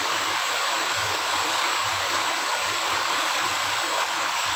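Steady rush of a fast-flowing stream, an even noise with no breaks.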